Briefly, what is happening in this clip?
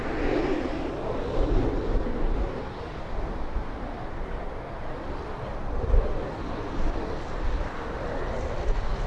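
Twin-engine jet airliner at takeoff power: a continuous jet roar as it accelerates down the runway, lifts off and climbs overhead. Gusts of wind rumble on the microphone.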